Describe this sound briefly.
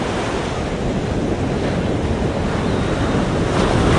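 Ocean surf.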